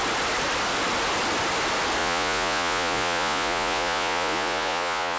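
Steady rush of water pouring over pool waterfalls and spillways, a loud even splashing that begins to fade near the end.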